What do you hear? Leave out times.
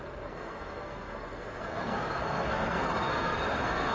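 Hacker A60-16L electric motor spinning a 203 mm single-piece 3D-printed ABS fan at 35% power.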